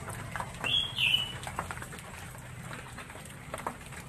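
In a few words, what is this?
lovebird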